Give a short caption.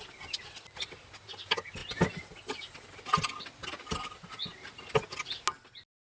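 Metal hand tools clinking and knocking against the burr assembly of a Faema MPN coffee grinder while its feeder is unscrewed: scattered sharp clicks.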